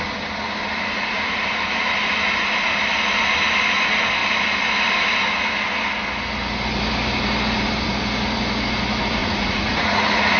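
Compressed-air jet laden with flour rushing from a 2.5 cm nozzle at 6 kPa valve pressure: a steady hiss. A low rumble joins it around six seconds in, and near the end the hiss grows louder and brighter. The doubled pressure raises the jet velocity, which raises the frequency of the jet noise.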